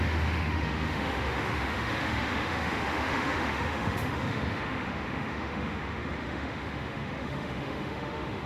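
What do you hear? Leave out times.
Steady road traffic: cars driving along the street.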